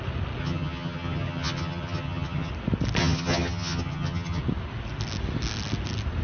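A mountain bike being ridden over pavement, heard from the bike itself: a steady low rumble of wind on the microphone with the bike rattling and clicking over bumps, and two short stretches of hiss, about halfway through and near the end.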